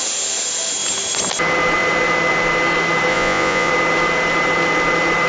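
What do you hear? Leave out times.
Hot air rework gun blowing a steady hiss while a surface-mount chip is lifted off a MacBook Pro logic board.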